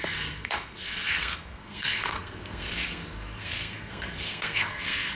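Metal spatula scraping and stirring through potato curry in a steel kadhai, with two sharp clinks of the spatula against the pan.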